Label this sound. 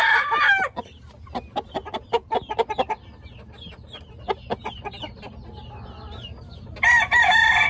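rooster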